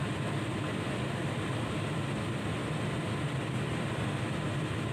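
Steady low rumbling noise from a pot of pork nilaga cooking on the stove, even throughout with no distinct knocks or clinks.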